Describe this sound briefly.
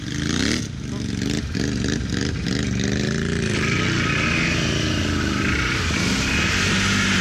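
ATV engine running under load while riding, its revs rising and falling.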